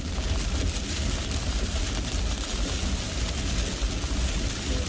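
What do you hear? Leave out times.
Steady low rumble of a car's road and engine noise heard inside the cabin while driving in heavy rain, with an even hiss of rain and wet tyres over it.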